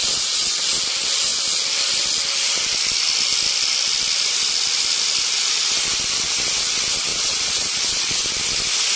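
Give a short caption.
Small high-speed electric carving tool running steadily on wood, a constant whine over a loud hiss.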